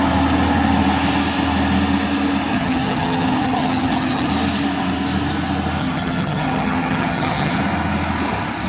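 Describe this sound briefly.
Tractor diesel engine running steadily while working a flooded paddy field.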